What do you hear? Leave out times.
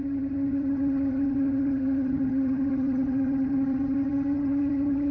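Motorcycle engine heard from on the bike.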